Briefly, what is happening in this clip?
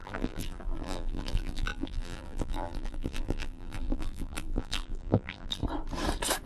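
Close-miked eating sounds: a woman chewing boiled egg and rice noodles with irregular wet mouth clicks and smacks.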